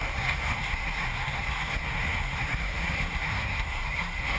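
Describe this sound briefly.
Wind buffeting a bumper-mounted camera at track speed, with steady tyre and road roar; the Subaru WRX STi's turbocharged flat-four is only faintly heard underneath.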